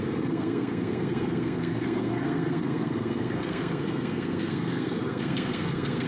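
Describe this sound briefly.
A steady, low engine-like hum that holds level, with faint scattered clicks above it.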